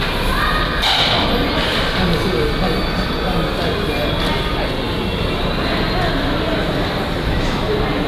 Chiayi Station, West Dist., Chiayi City - In the station hall
In the station hall, Station information broadcast